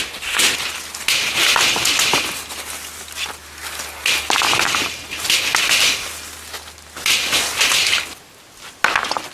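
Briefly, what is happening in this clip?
Fieldstones being handled and set into a steel-mesh garden wagon.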